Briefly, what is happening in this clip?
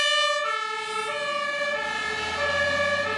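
Several German two-tone emergency sirens (Martinshorn) sounding at once, each stepping between its high and low note, out of step with one another.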